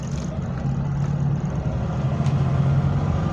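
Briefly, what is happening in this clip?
Double-decker bus engine running loud through a burst exhaust, heard from inside the bus as a deep, steady drone that swells and eases with the engine. A few sharp rattles or knocks from the bus body sound over it.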